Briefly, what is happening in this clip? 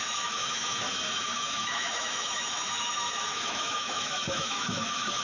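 Sawmill band saw running steadily while a small sengon log is fed through it lengthwise. It makes a loud, even, high-pitched cutting noise.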